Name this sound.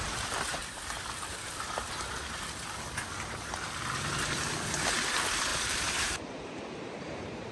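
wind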